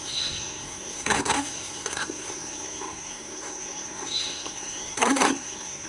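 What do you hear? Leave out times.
Forest ambience.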